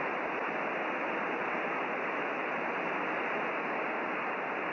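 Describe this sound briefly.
Steady hiss of radio static from the aircraft's radio, heard through the cockpit intercom: the squelch is not shutting out the noise on a quiet frequency, a squelch problem the pilot cannot yet account for.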